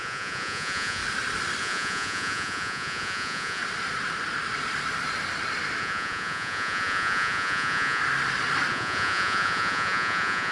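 City street traffic: a steady hiss of cars passing through the intersection, swelling somewhat near the end.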